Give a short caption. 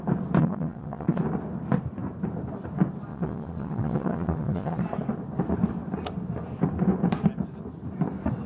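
Distant fireworks going off all over the city: many sharp pops and booms, one after another, merging into a continuous rumble.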